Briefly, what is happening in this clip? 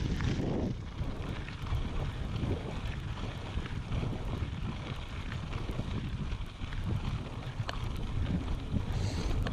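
Wind buffeting an action camera's microphone while a mountain bike rolls over a gravel fire road, with tyre noise on the gravel and many small clicks and rattles from the bike.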